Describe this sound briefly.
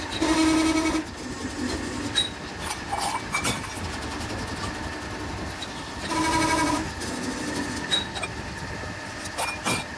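A four-column metal-forming press pressing cut metal discs into oil filter shells.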